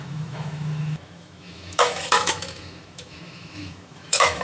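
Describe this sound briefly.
Stainless steel utensils clinking against a steel pot and mesh strainer: a ladle scooping mashed bottle gourd soup into the strainer.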